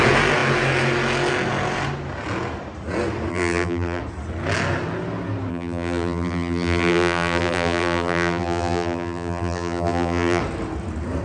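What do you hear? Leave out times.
Monster truck engines revving and accelerating, the engine note rising and falling again and again.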